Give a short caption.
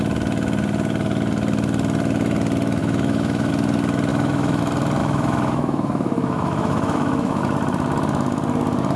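Single-cylinder diesel engine of a Kubota two-wheel walking tractor running steadily under load as it hauls a trailer of rice sacks.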